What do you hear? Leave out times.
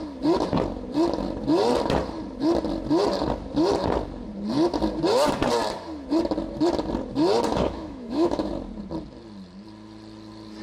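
Lamborghini Aventador's 6.5-litre V12 through a Capristo cat-less straight-pipe exhaust, revved while standing.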